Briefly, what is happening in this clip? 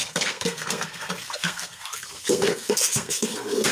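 Steel plates and pots clinking and knocking as they are washed by hand in a tub of water, with some splashing.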